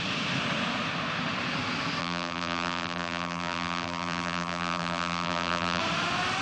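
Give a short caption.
Boeing 787-8 Dreamliner's twin GE GEnx-1B turbofans on the takeoff roll, spooling up to takeoff thrust.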